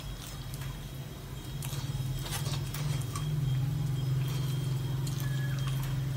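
A few scattered clicks and taps from a Rottweiler-cross puppy moving about and licking its lips on a wooden board, over a steady low hum that grows a little louder about two and a half seconds in.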